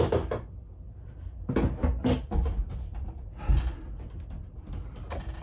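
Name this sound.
handling noise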